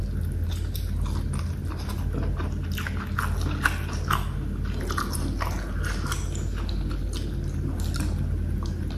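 Close-up chewing of a mouthful of rice with baby squid and petai, many small wet clicks and smacks over a steady low hum, with one sharper click about four seconds in.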